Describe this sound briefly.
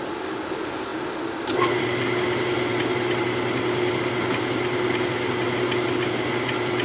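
Small metal lathe running steadily while turning a 6061 aluminium bar.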